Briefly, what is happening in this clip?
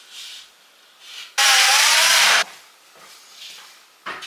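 Handling of a plasterboard panel.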